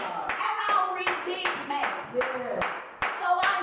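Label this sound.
hand clapping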